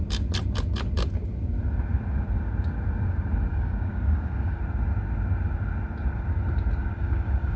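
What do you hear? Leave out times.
Temperature knob of a BMW F30 dual-zone climate control panel clicking through its detents as it is turned: a quick run of about seven clicks.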